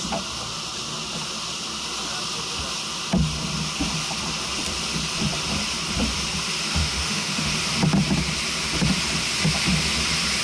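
Wind buffeting the camera microphone with a steady hiss, over choppy water lapping and slapping against the plastic kayak hull in irregular low thumps that grow stronger from about three and a half seconds in.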